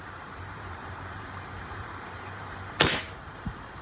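A rubber-powered tiksay fishing spear being shot: one sharp snap about three seconds in, with a short decaying tail, over a steady faint background hiss.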